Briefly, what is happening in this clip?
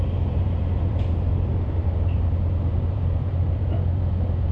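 A car driving at a steady pace: a continuous low drone of engine and road noise.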